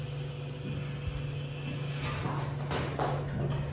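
Otis Hydrofit hydraulic elevator running, heard from inside the car: a steady low hum, with a few short knocks and rattles about two and three seconds in.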